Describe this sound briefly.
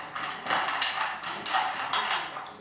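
Beagle eating dry kibble from a small bowl.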